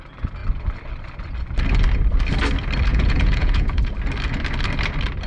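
Electric anchor windlass hauling in the anchor chain, the links clattering over the gypsy, getting louder about two seconds in, with a low rumble underneath.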